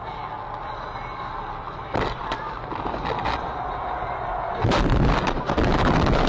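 Car crash heard from inside the car: steady road noise, a few sharp knocks about two seconds in, then from about five seconds in a loud, dense run of bangs and crunches as the car goes off the road.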